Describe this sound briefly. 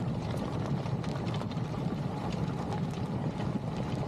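Mounted plough at work: soil and stones scraping and crackling over the plough bodies, with the tractor engine running under the rumble.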